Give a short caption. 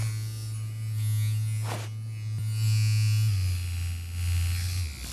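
Handheld electric vibrating massager buzzing steadily.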